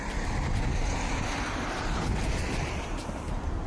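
Wind buffeting the phone's microphone outdoors. It comes as an irregular low rumble with a steady wash of noise that swells in the middle.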